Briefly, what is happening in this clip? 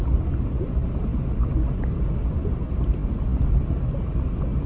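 Underwater ambience: a steady, deep low rumble of moving water with a softer hiss above it, and a few faint short blips like small bubbles now and then.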